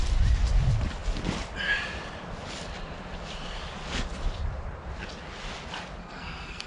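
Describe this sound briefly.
Wind gusting on the microphone, with rustling and handling noises as a canvas tarp is pitched over grass.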